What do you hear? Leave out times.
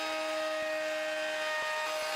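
Benchtop router table running a Roman ogee bit, cutting a profile along a board's edge: a steady high motor whine with cutting noise.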